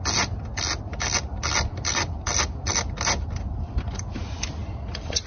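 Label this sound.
screwdriver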